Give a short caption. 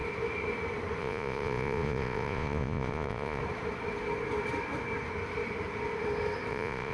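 Freightliner Class 66 diesel locomotive passing with a long train of empty container flat wagons.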